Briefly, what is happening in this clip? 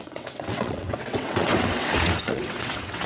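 Plastic LEGO parts bags and cardboard packaging rustling and crinkling as a set box is unpacked.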